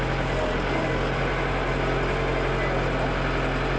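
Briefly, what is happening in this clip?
Heavy machine's diesel engine idling steadily.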